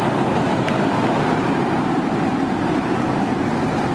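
Super Heavy booster's 33 Raptor engines firing at liftoff: a steady, dense low rumble.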